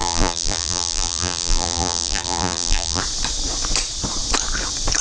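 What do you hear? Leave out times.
Close-miked chewing of a soft sesame-coated cake.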